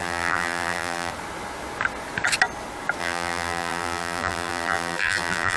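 A few sharp clicks and light knocks in three short clusters, at the start, about two seconds in and near the end, from a computer being operated by mouse and a handheld camera being moved, over a steady low hiss.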